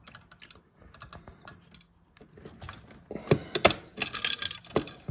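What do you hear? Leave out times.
Irregular clicks, taps and rattles of hands handling light switches, their wires and yellow plastic twist-on wire nuts.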